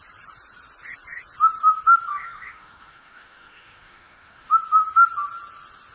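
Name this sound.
whistling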